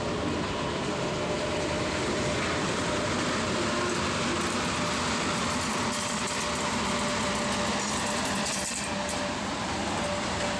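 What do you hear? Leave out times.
EP1M electric locomotive running past close by at the head of an arriving passenger train: a steady, loud noise of the locomotive and its wheels on the rails, with a thin steady hum.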